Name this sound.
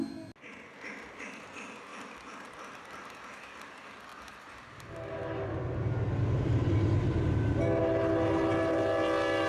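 train horn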